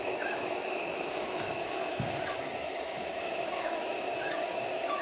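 Steady mechanical whir of a Bosch CP1 common-rail diesel supply pump from a Chevrolet Captiva being turned for a test, with a few faint light ticks.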